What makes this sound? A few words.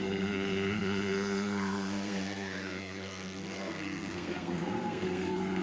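motorcycle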